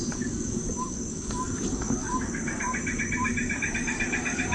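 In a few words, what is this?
rooster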